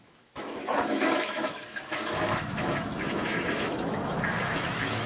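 Household toilet flushing: after a short pause the flush starts with a rush of water that swirls and drains for several seconds. A rising whistle comes in near the end.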